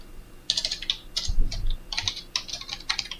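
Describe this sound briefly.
Computer keyboard typing: a quick run of keystrokes.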